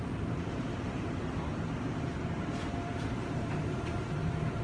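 Steady rumble of a Seoul Metro Line 9 9000-series electric train heard inside the passenger car as it pulls into a station, with a faint steady whine coming in about two seconds in and a second, higher one near the end.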